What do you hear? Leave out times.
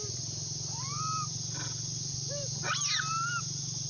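Baby macaque crying: short, repeated rising-and-falling calls, often in quick runs of three or four, the distress cries of an infant on its own. Behind them run a steady high hiss and a low steady hum.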